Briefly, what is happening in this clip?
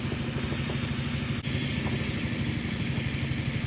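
Electric angle grinder running with an abrasive disc grinding a steel knife blade: a steady motor hum under a harsh hiss. The sound shifts abruptly a few times.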